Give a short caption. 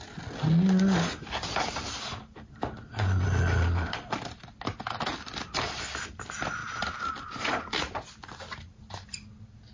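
Paper and card being cut with scissors and handled on a craft table: scattered snips, rustles and scrapes.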